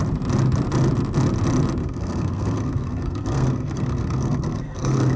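Chairlift in motion: the steady running noise of the haul cable and chairs, rising and falling in gentle swells.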